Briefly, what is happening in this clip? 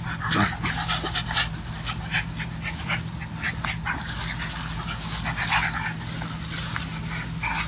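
Two puppies play-wrestling, panting in quick breaths with small scuffles and clicks, over a steady low hum.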